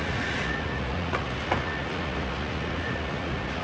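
James Burn BB313 Wire-O binding machine running, with a steady low hum and a thin constant whine. Two sharp clicks come close together about one and a half seconds in as the binding is worked.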